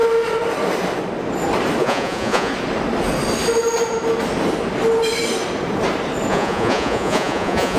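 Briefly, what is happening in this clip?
Pullman Standard R46 subway cars running into an underground station and along the platform: a steady, loud rumble of wheels on rail.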